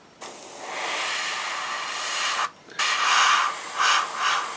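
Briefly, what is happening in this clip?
Airbrush spraying paint in short hissing bursts with pauses.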